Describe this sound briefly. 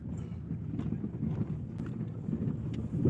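Car cabin noise while driving over a rough dirt and gravel road: a steady low rumble of engine and tyres, with faint scattered knocks.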